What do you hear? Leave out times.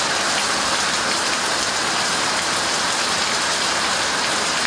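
Steady rain, an even hiss of falling drops that keeps on without a break or change in strength.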